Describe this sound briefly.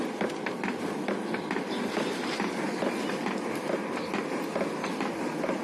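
Hand-worked leather forge bellows blowing air into a charcoal fire: a steady rush of air with frequent sharp, irregular clicks and taps.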